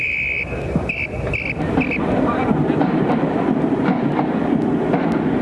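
A shrill whistle-like tone: one long note, then three short ones, over a loud noisy din that swells and holds steady from about halfway in.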